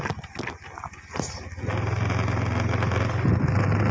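Scattered clicks and knocks for the first two seconds or so, then a motorbike's engine running with a steady low hum and wind on the phone's microphone, getting louder near the end.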